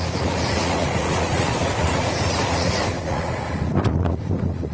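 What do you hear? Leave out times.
Italo high-speed electric train passing close at speed.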